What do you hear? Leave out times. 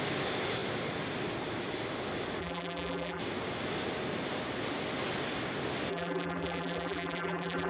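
Boeing 737-800's twin CFM56-7B turbofan engines at takeoff-climb thrust as the airliner climbs away.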